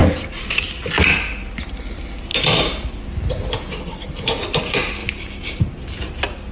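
Wooden toy cash register being handled: scattered clicks and knocks of its wooden drawer and parts, the loudest about a second in, with rustling as paper play money is taken from the drawer.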